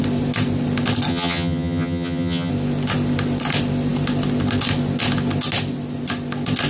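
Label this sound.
lock picking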